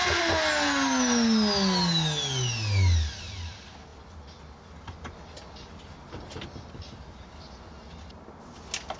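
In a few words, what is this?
router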